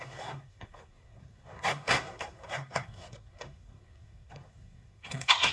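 Plastic gear wheels on a toy sound book being turned by hand, giving a scatter of light clicks and rubbing strokes, the louder ones about one and a half to three seconds in. Near the end a much louder hissing sound starts.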